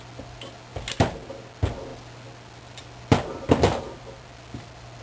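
Knocks and clunks of a metal Rochester carburetor body being handled, turned over and set against the bench, a handful of separate knocks with two louder ones a little past the middle. A steady low hum runs underneath.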